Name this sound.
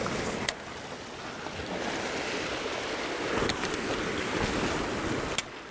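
ocean waves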